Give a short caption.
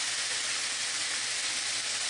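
Gloved hands squishing and mixing marinated beef short ribs in a bowl, a wet, irregular squelching.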